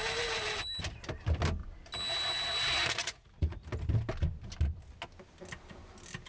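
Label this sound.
power drill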